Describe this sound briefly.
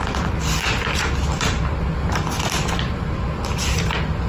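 Handling noise: irregular light clicks and crinkling rustles of paper and plastic being moved about on a fabric play mat, over a steady low hum.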